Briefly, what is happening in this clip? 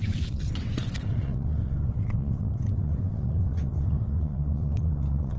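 Steady low rumble of wind buffeting the camera microphone out on open ice.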